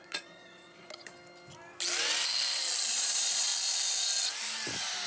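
Handheld angle grinder starting suddenly about two seconds in and grinding a welded steel joint, a loud, high-pitched grinding noise. It eases a little about two seconds later but keeps running.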